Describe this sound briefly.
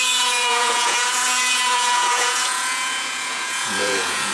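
Dremel rotary tool with a 1/16-inch drill bit, running at a steady high whine. In two long spells the bit is pressed in and grinds with a gritty hiss, the pitch sagging a little under load, as it elongates a wing-mounting hole toward the wingtip side.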